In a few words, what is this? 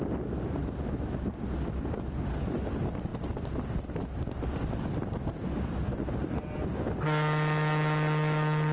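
boat horn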